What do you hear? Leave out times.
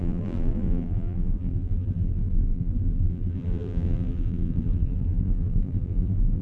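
Wind noise from the airflow of a paraglider in flight, buffeting the camera's microphone: a loud, steady, low rush that swells slightly now and then.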